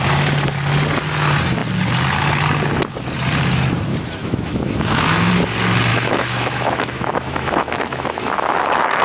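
Off-road race car engine revving up and down in bursts as the car climbs over rocks, with wind noise on the microphone.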